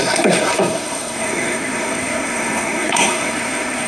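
Small clicks and knocks from the brake lever and master cylinder parts being handled, a few in the first second and one sharp click about three seconds in, over a steady faint hum.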